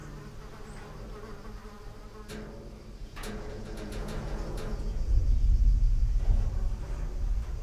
tree branches on the top of metal shed, moved by wind, dry leaves inside, steps, distant thunder, cicadas ...
Croatia